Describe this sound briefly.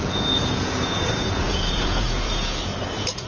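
Steady din of busy street traffic.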